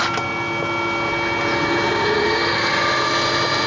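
Electric motor running on a repaired Powtran variable-frequency drive, with steady high whine tones over the running noise, getting louder over the first three seconds as it comes up toward 50 Hz. A couple of light clicks sound at the start.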